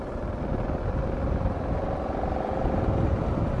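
BMW G 650 GS Sertao's single-cylinder engine running at a steady cruise, mixed with wind rush on the camera microphone.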